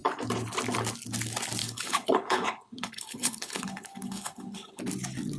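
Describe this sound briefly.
Clear plastic wrap crinkling and tearing as it is pulled off a cardboard box by hand, with cardboard rubbing and creasing: irregular crackles throughout.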